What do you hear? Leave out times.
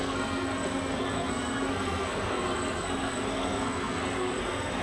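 Tracked rotary piling rig running steadily under load, its diesel engine and hydraulic drive turning a steel casing into wet ground. A steady hum throughout.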